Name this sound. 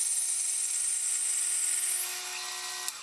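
metal lathe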